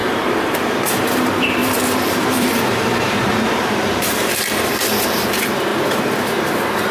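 Paper playing cards handled by hand: scattered light clicks and flicks as cards slide and snap against each other, the sharpest a little before four and a half seconds in, over a steady background hiss.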